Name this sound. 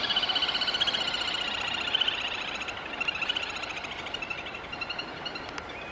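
little grebe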